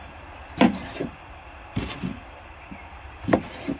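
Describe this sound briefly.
Large kitchen knife chopping red onion on a wooden board.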